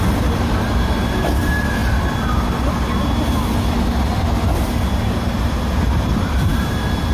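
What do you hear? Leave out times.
1912 Polson #2 steam locomotive standing at idle: a steady low rumble and hiss of escaping steam.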